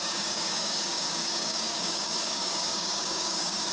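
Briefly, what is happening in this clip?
Steam locomotive letting off steam: a loud, steady hiss.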